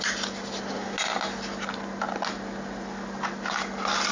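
Scattered light clicks and taps, about half a dozen, as a steel handle rod is slid through a 3D-printed plastic coaxial rest and the parts are handled.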